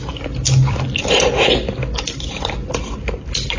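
A person chewing a mouthful of baked snail-shell filling close to the microphone, with small sharp clicks of a metal spoon scraping inside the shell.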